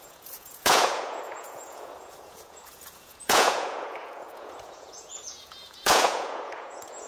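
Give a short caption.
Handgun firing slow, aimed single shots.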